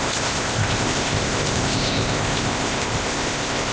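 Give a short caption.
Steady rain shower falling on tree leaves: an even hiss of rain with scattered drop taps, a few of them louder and sharper.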